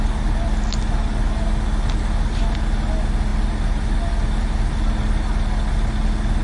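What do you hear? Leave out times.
A steady engine drone from heavy machinery running, with a deep rumble underneath and a few faint clicks.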